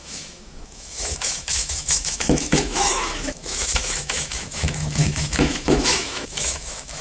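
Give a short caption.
A chef's knife cutting through a crisp-crusted roast pork roll, the crust crackling and crunching under the blade, with a knock each time the knife comes down onto the cutting board.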